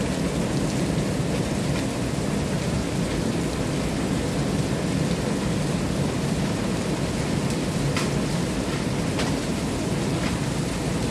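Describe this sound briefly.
Rain falling steadily on a surface, with scattered sharp ticks of drops striking and a low rumble of thunder underneath.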